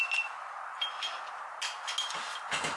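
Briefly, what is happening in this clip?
Milwaukee 3/8-inch cordless ratchet running ring gear bolts on a differential carrier.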